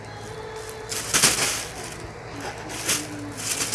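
Thin plastic shopping bag crinkling and rustling as a kitten plays on it, in a few short bursts, the loudest about one and a half seconds in.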